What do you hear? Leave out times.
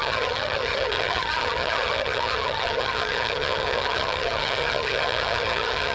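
CB radio receiving a distant station: a garbled, warbling voice over steady static and a low hum.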